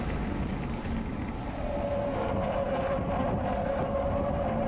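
Cabin noise of a BMW driven at speed on a track: engine and road rumble, joined about two seconds in by a steady droning note that holds.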